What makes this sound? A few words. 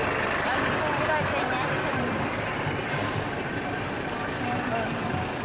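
ambient noise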